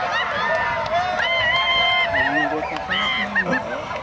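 Several people's voices calling out and chattering at once, with one long high-pitched call in the middle.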